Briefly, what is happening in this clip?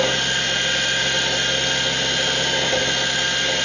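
Low-speed, water-cooled abrasive cut-off saw for stainless steel starting up.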